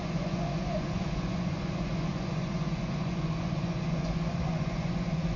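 Diesel engine of a 150-tonne Grove mobile crane running steadily at a constant low speed while the crane holds a suspended load.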